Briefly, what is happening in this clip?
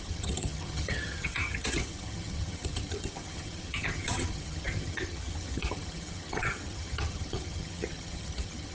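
Computer keyboard keys and mouse buttons clicking in scattered, irregular taps, some bunched in quick runs of several strokes.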